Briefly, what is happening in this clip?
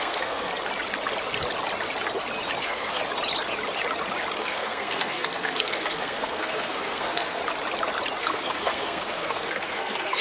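Waterfall crashing onto rocks and into a pool, a steady, even rush of splashing water.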